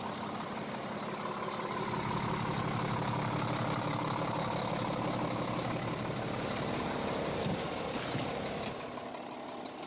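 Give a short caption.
Scania R450 truck's 13-litre straight-six diesel idling steadily.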